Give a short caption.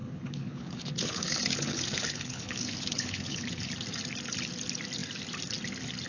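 Hands sloshing and splashing water in a plastic basin while washing chili peppers and a carrot, with drips and small splashes.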